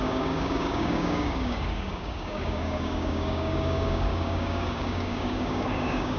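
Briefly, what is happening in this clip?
1969 Ford Mustang Boss 429's big-block V8 with a mechanical cam, heard from inside the cabin. It slows with falling pitch.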